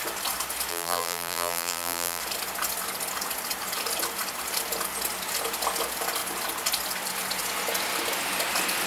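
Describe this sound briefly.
Steady rain falling.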